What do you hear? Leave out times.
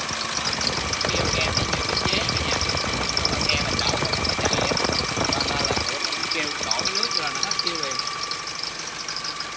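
Nissan diesel engine of a Veam truck running, with a steady high-pitched whine from the drive belt.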